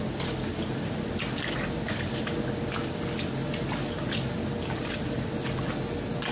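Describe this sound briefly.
Wet clothes being scrubbed and wrung by hand in a basin of water: irregular squelching and small splashes of wet fabric.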